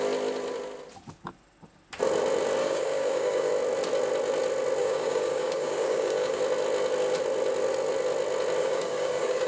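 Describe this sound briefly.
Small electric motor of an Arduino-driven cigarette-tube feeder running with a steady hum.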